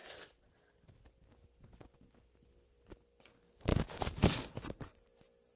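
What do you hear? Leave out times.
Rubbing and handling noise on a phone's microphone as it is moved and pressed against skin and clothing.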